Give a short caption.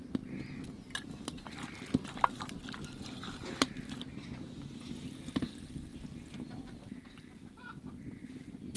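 Eel fish pieces being mixed by hand with salt and turmeric in a clay pot, with a few soft knocks.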